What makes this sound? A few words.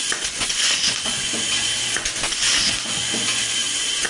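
rivet gun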